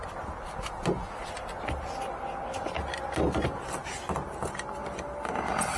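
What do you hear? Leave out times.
A chrome torpedo cab marker light and its foam gasket being handled and set on a truck's cab roof: scattered light taps and knocks.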